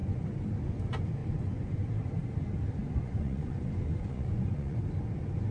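John Deere combine harvester running with a steady low rumble, with a single sharp click about half a second in.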